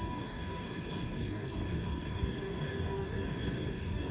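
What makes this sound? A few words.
train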